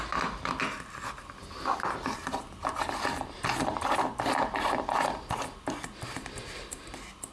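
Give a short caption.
Screw base of a small LED bulb scraping and clicking as it is twisted into a plastic E14 lamp holder.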